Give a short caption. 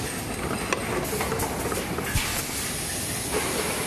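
Fully automatic PET blow moulding machine running.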